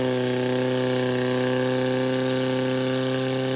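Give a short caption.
Portable fire pump engine running flat out at steady high revs while pumping water through the attack hoses.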